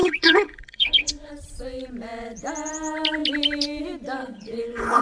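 A brief burst of voice-like babble, then birds chirping and tweeting in quick high calls over a long held sung note.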